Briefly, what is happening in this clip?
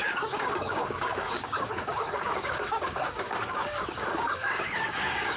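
A flock of chickens, Aseel game fowl among them, clucking and chattering continuously as they crowd in to feed.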